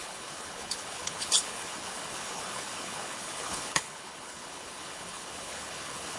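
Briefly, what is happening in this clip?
Small steel throwing knives striking a target of wooden log rounds.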